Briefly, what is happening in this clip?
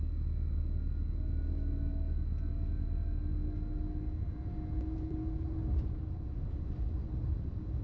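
A BLS RABe 515 'MUTZ' electric multiple unit running, heard from the driver's cab.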